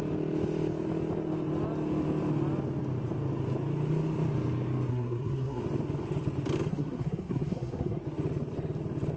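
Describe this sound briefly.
Motorcycle engine running at riding speed with wind noise on the microphone.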